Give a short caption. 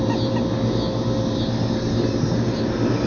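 Outdoor background sound: a steady low hum with faint, short high chirps repeating through it.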